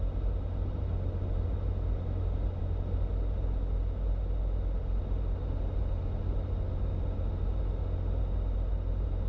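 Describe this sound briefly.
Steady low drone of road, tyre and engine noise inside the cab of a 2012 RAM 2500 pickup driving on the road.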